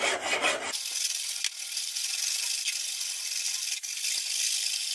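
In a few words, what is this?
angle grinder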